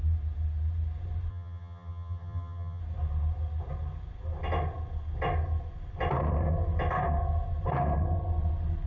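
John Deere 310D backhoe's diesel engine running with a low steady rumble as the machine is loaded onto a trailer. About halfway in, a run of five metallic clanks with ringing comes less than a second apart, and one more comes at the end.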